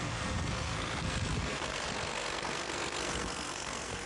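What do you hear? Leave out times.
Modified Mahindra Arjun 605 4x4 tractor's turbo diesel engine running as the tractor drives across the field.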